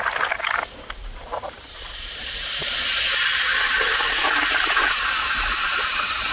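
Cola fizzing in an ice-filled glass held to the microphone, played in reverse. The hiss of the bubbles swells from about one and a half seconds in and then holds steady, after a few light clicks near the start.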